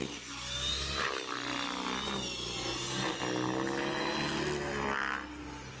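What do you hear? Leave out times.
Align T-Rex 600E electric RC helicopter in stunt flight: motor and rotor whine rising and falling in pitch as the load changes through the manoeuvres.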